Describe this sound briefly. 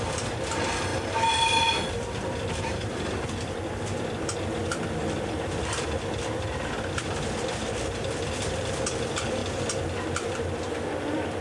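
DSB MK diesel shunting locomotive heard from its cab, its engine running steadily under power as it moves slowly along the siding.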